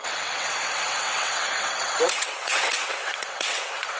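Pigeon hunters' shotguns firing: about four sharp reports in quick succession in the second half, over a steady wind hiss.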